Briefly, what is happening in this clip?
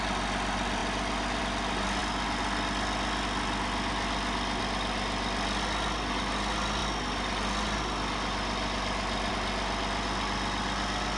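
Caterpillar D8T bulldozer's C15 diesel engine running steadily at low revs.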